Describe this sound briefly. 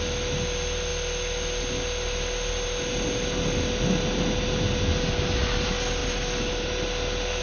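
Electric radio-controlled model aircraft buzzing at a distance, its pitch wavering as it flies.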